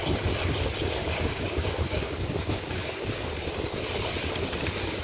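Steady low rumble with a faint hiss, unchanging background noise with no distinct strokes or knocks.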